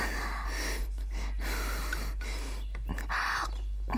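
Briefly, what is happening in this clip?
Someone hurriedly eating tofu pudding from a bowl with a spoon.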